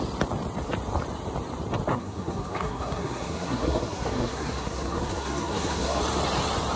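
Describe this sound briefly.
Wind buffeting the microphone of a riding motorbike over the low noise of the bike and road.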